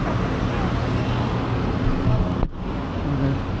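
Steady road traffic noise from cars passing on the road, with faint voices now and then. The sound cuts out for an instant about two-thirds of the way through.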